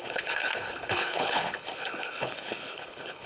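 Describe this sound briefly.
Footsteps and gear clatter on a dry, gravelly dirt trail: irregular crunches, clicks and rustles.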